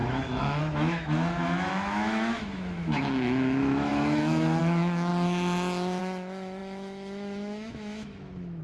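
Rally car engine running hard under acceleration, its pitch climbing, dropping once about three seconds in at a gearshift, then climbing slowly again before falling away near the end as the driver lifts off.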